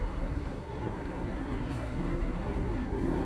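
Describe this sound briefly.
A long rusted steel air-line pipe being slid down a steel stairway, scraping and clanking against the metal treads and rails.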